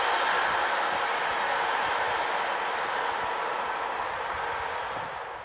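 Container freight train rolling away down the track, the steady rolling noise of its wagons slowly fading as it recedes. The sound drops away abruptly right at the end.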